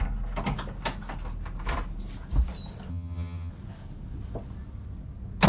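Keys rattling and a front door lock and latch clicking as the door is unlocked and opened, then the door shut with a loud bang near the end.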